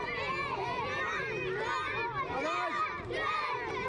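A large group of children shouting and yelling at once, many high voices overlapping in a steady din.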